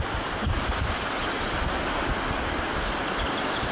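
Outdoor ambience: wind buffeting the microphone in uneven low gusts over a steady rushing hiss.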